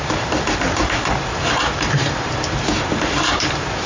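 A knife cutting through rope against a workbench: a run of short, irregular clicks and scrapes.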